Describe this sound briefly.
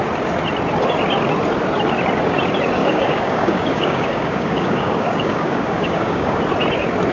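Steady distant hum of a harbour city.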